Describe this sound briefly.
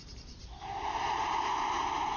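A man breathing deeply and slowly during a stretching exercise.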